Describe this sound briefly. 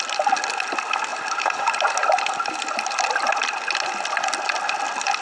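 Underwater sound on a coral reef, picked up by a camera below the surface: a steady watery hiss scattered with many short, irregular clicks and crackles.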